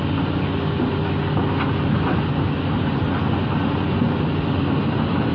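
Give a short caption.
Kobelco hydraulic excavator's diesel engine running steadily with a constant low hum.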